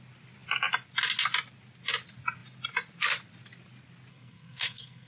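Light plastic clicks and taps as a plastic roof-edge light clip is flipped and snapped on over an LED light string's wire. They come in small clusters over the first three and a half seconds, with one more click near the end.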